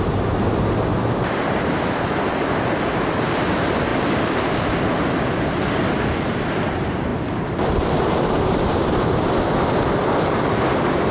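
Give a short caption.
Ocean surf breaking on a beach, a continuous rush of waves with wind on the microphone.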